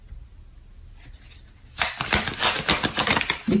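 A tarot deck being shuffled by hand: a quick, dense crackle of card edges lasting under two seconds, starting about halfway in after a quiet stretch.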